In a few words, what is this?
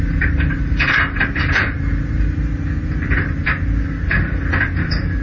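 truck latches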